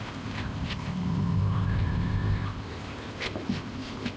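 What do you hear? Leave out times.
Outboard motor of a small dinghy being throttled back, its note dropping, briefly picking up again.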